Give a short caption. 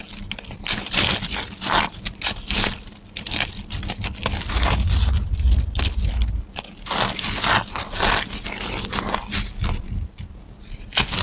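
Bars of dry soap carved into thin stripes being crushed by hand: the stripes snap off in crunchy, crackling slivers, and the loose flakes rustle as the fingers work through them, in irregular bursts with quieter stretches between.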